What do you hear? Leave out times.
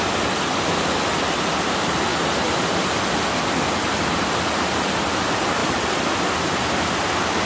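Steady rush of a small waterfall and cascade, river water pouring over granite rocks into a pool.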